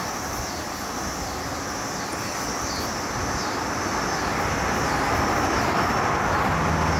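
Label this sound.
engine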